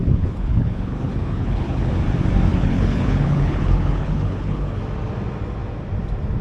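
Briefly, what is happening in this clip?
Road traffic.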